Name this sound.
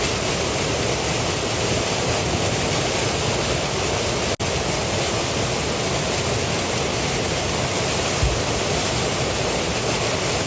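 stream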